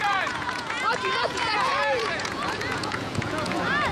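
Many short, high-pitched shouts and calls from children playing football, overlapping one another, with a few sharp knocks in between.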